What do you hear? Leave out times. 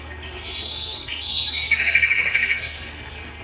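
Newborn Australian Shepherd puppies squeaking and whimpering as they nurse.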